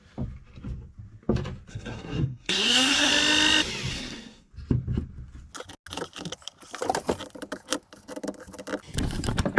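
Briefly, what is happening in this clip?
Woodworking sounds.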